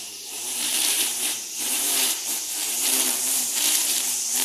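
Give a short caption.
Corded electric string trimmer running, its motor whine wavering in pitch as the line cuts grass.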